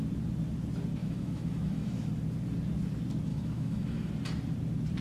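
Steady low rumble of room background noise, with a few faint clicks near the end.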